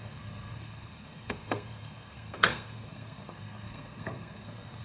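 A wooden spoon knocking against a nonstick frying pan of simmering cream sauce: four short knocks, the loudest about halfway through, over a low steady hum.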